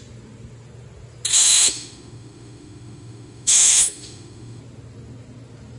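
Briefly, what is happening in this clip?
Short blasts of a compressed-air blow gun blowing debris off an engine block deck and out of the cylinders.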